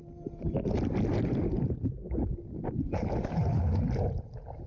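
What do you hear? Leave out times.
Water churning, splashing and gurgling around the camera as a water jetpack rider dives under and bursts back out of the water.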